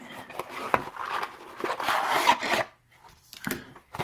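Rubbing and rasping of a small product package being handled and opened by hand, swelling past the middle and then stopping, followed by a few light clicks near the end.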